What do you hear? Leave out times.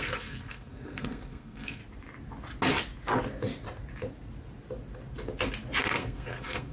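Pages of a glossy magazine being turned by hand: soft paper swishes and rustles.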